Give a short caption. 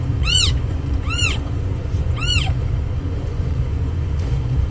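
Newborn kitten crying.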